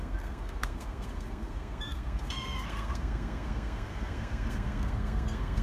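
Kittens mewing: a few short, high-pitched mews about one and a half, two and a half and five and a half seconds in, the middle one lower and longer, over a low steady rumble.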